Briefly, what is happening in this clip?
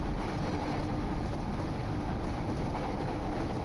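Electric commuter train on the Kagoshima Main Line running at speed, heard from inside the passenger car: a steady, even noise of wheels on rails with a faint hum.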